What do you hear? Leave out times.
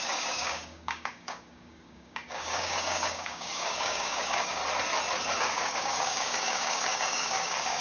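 Small remote-control spinning stunt car driving and tumbling on a laminate floor: its little electric motors whirring while its plastic body and wheels rattle and clatter against the floor.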